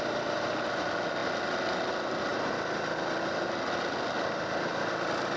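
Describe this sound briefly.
Motorcycle engine running at a steady cruise, heard from on the moving bike, with wind and road noise; its pitch drifts gently up and down as the speed changes.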